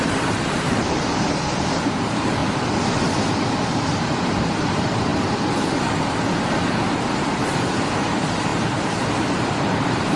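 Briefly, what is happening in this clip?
Steady, loud machinery noise of a potato-processing line running: an even rush with a faint hum underneath and no distinct strokes or events.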